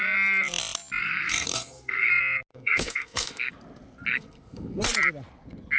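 Duck calls repeating: three long nasal calls in the first three seconds, then a few shorter ones, broken by two sharp shotgun shots about three and five seconds in.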